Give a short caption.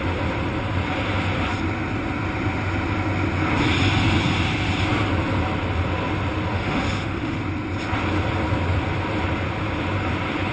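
Steady rush of wind buffeting the helmet-camera microphone as a skydiver flies under an open canopy, swelling louder a few times.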